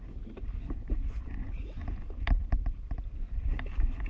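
A spinning reel being cranked to bring in a fish, with irregular clicks and knocks, the loudest about two and a half seconds in, over a low rumble of wind on the microphone and water against the jet ski's hull.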